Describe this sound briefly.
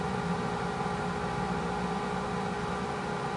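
A steady, unchanging machine hum with several fixed tones over a constant hiss, like a fan or small motor running.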